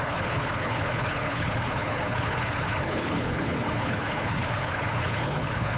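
Soviet IS-2 heavy tank's V12 diesel engine running steadily and loudly.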